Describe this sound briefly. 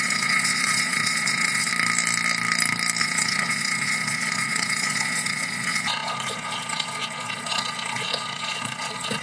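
Electric refrigeration vacuum pump running with a steady buzzing hum, pulling the air conditioner's refrigerant system down to a deep vacuum to draw out air and moisture.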